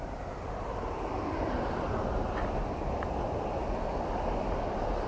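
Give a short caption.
Road traffic on the highway bridge overhead.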